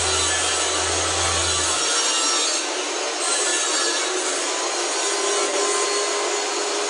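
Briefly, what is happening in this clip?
Homemade table saw running and cutting MDF panels.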